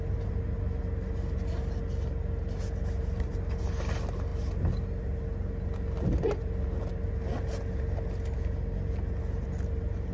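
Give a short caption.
Steady low rumble and hum of a car idling, heard from inside the cabin, with a few short clicks and knocks scattered through it.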